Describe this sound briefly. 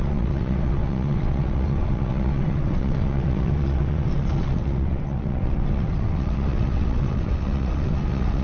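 Semi truck cruising on the highway, heard from inside the cab: a steady engine drone with road and tyre noise.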